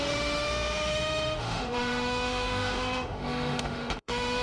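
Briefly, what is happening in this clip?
Car engine held at high revs, its pitch creeping slowly upward.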